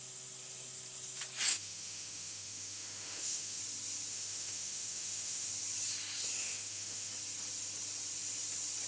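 An airbrush spraying thinned white paint: a soft steady hiss of air with a few brief louder swells as the trigger is opened further. A single sharp click comes about one and a half seconds in.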